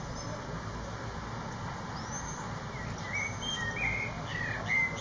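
Male common blackbird singing: a phrase of fluted whistled notes with higher twittering notes, coming in about three seconds in and loudest near the end, over a steady low background rumble.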